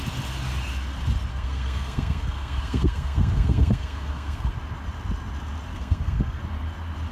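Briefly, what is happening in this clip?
Freight train's container flat wagons rolling past: a steady low rumble with clattering knocks from the wheels and bogies on the rails.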